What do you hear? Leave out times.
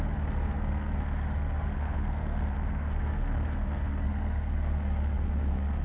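Zetor 7011 tractor's four-cylinder diesel engine running steadily under way, heard from inside the cab as a deep, even drone.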